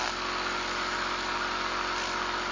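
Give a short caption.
Tornador air cleaning gun blasting compressed air into a fabric car floor mat, a loud steady hiss with a fast flutter.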